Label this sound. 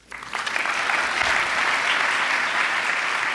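applause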